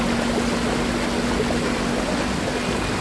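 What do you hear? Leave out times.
Sai Yok Noi waterfall: water pouring and splashing in a steady rushing noise.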